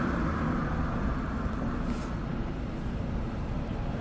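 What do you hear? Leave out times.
Cars driving through a street intersection over a steady low traffic rumble.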